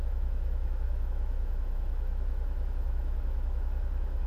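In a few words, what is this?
wind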